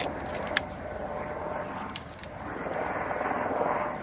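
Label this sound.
air gun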